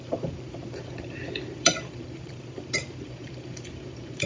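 A metal fork clinking lightly against a plate four times as beans and rice are scooped up, the clink about two seconds in the loudest.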